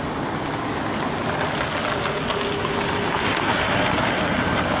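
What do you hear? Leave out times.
A motor vehicle passing along the street.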